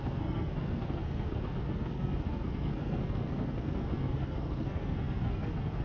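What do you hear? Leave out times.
Helicopter running steadily: a constant, even rotor and engine noise, heaviest in the low end, with no change in pitch or level.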